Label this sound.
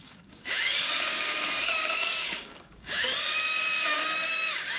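chainsaw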